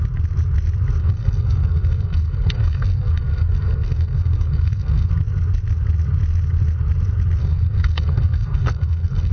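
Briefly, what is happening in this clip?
Wind buffeting a handlebar-mounted action camera's microphone on a road bike riding at speed: a steady, loud low rumble, with a few faint ticks now and then.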